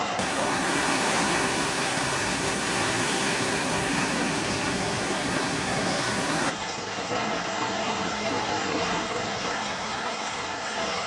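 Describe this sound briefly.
Steady rush of waves washing on a rocky shore, in several spliced clips whose hiss changes at each cut.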